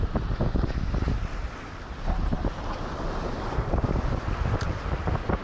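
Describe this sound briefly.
Strong, steady headwind buffeting the microphone in irregular gusts, over the wash of small waves breaking on the shore rocks.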